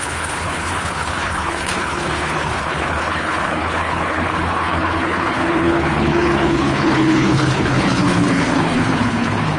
Poznan, Golencin district, Niestachowska expres way - underpass at Niestachowska
recorded under a flyover at Niestachowska street, one of the busiest express ways in Poznan. this underpass leads to Rusalka lake from the eastern parts of the city. plenty of people biking, walking and running towards the lake. continuous drone of the speeding cars above.